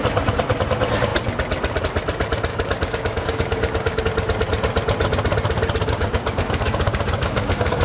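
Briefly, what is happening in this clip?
Single-cylinder hot-bulb engines of Lanz Bulldog-type vintage tractors, an Ursus among them, running with a fast, even beat.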